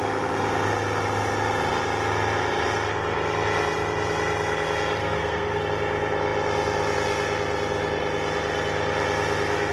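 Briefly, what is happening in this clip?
Paramotor engine and propeller running steadily at high power during takeoff and climb-out.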